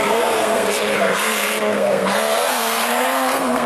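Off-road 4x4 engine revving hard, its pitch rising and falling as the throttle is worked, over a loud rushing noise of spinning tyres.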